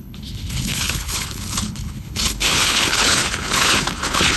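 Rustling and crinkling of a large unframed art print sheet being handled and moved about, growing louder about halfway through.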